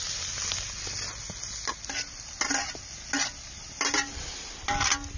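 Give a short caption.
Food sizzling in a hot pan.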